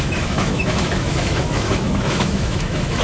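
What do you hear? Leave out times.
Narrow-gauge steam locomotive 764052 (built 1949 at Chrzanów) running, with a steady rumble and clatter of its wheels on the rails.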